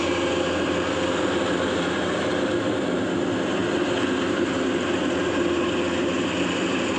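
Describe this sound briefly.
Kubota DC105X rice combine harvester running steadily while it cuts, a constant drone of its diesel engine and threshing machinery.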